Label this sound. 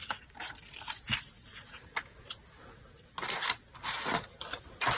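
paper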